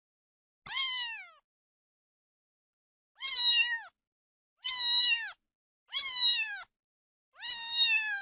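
Domestic cat meowing five times with silent gaps between. Each meow lasts about half a second to a second and holds its pitch, then drops at the end; the first is shorter and falls in pitch throughout.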